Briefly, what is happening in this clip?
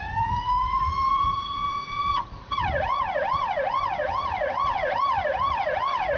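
Emergency vehicle siren.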